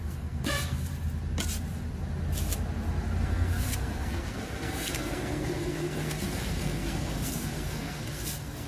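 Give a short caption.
A small shovel scraping and knocking in a plastic tub as a cement and sand mix is stirred, in irregular strokes. Under it runs a steady low motor hum, like an engine running.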